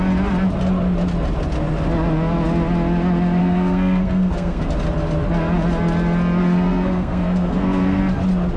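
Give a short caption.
Rally car engine heard from inside the cabin at full stage pace, its note climbing under acceleration and dropping back at gear changes and braking, over loud road and tyre noise.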